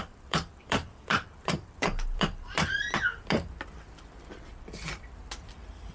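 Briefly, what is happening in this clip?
Gränsfors Bruk Large Swedish Carving Axe hewing a split cherry spoon blank held upright on a chopping stump.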